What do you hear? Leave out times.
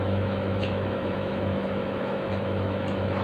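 Steady low machine hum with a few faint clicks from fingers picking food off a plate.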